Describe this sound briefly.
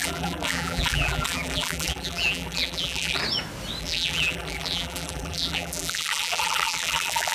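Water sloshing and pouring as hands wash pieces of catfish head in a clay pot.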